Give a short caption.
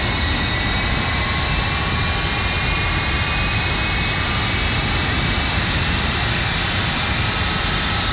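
Jet engine spooling up.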